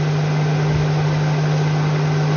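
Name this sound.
frying food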